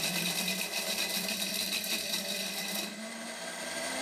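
Heavy-duty electric mixer-grinder running with a steel jar full of hard dry dates, fox nuts, roasted chickpeas, almonds and whole spices: a steady motor hum under a dense rattling crackle of pieces being smashed against the jar. The motor's pitch creeps up as the charge breaks down, and the rattle thins about three seconds in as it turns to coarse powder.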